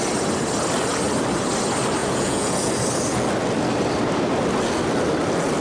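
Steady rush of river water churning through the rapids below a low dam spillway.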